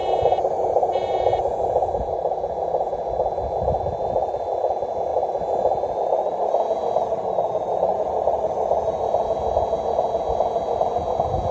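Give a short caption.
Radio-controlled model truck's electric drive motor and gearbox whining steadily as it hauls a trailer loaded with dirt.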